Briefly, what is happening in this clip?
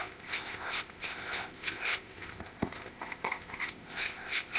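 Plastic cling wrap crinkling and crackling in small irregular bursts as it is pressed and smoothed around a bowl.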